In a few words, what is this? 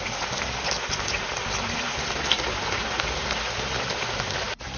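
frying oil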